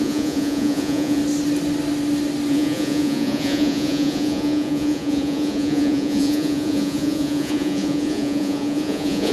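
A steady machine hum holding one low pitch, over a background of faint indistinct voices.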